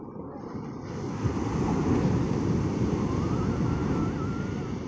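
Sea surf breaking and washing up the shore: a steady rush that builds about a second in and eases off near the end.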